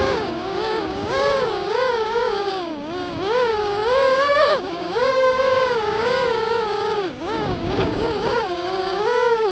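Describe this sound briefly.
Small quadcopter drone's propellers whining, the pitch sliding up and down continually as the motors speed up and slow down to manoeuvre.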